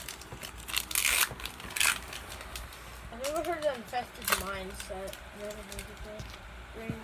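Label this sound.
booster pack wrapper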